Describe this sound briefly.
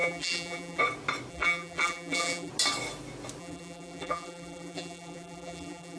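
Metal cookware clinking and knocking as boiled pasta is drained.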